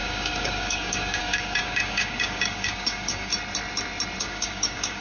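Rapid, even clicking or tapping at about five a second, plain from about a second in and stopping near the end, over a steady engine-like hum.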